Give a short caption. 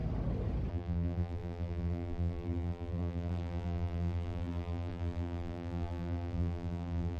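Steady, loud, low rumble of engine machinery echoing through a ferry's enclosed vehicle deck.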